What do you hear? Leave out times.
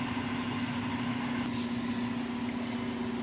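A steady low mechanical hum, like a kitchen fan or appliance running, under the clink of a metal ladle against the soup pot and bowl.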